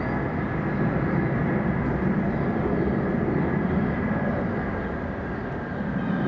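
Four Soloviev D-30KP turbofan engines of an Ilyushin Il-76MD on landing approach, gear down: a steady deep jet roar with a thin, steady high whine from the fans above it.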